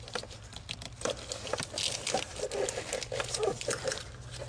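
Irregular small clicks, scrapes and glove rustling as a small hand tool levers a line connector loose at the engine's intake manifold, over a low steady hum.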